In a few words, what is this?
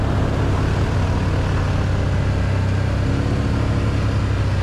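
ATV engine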